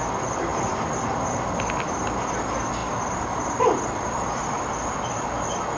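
Crickets chirring steadily in a high, even drone over a constant low background hum. About three and a half seconds in, a short sound slides down in pitch.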